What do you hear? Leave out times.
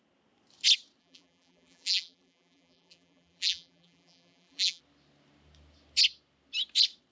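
Eurasian tree sparrows chirping.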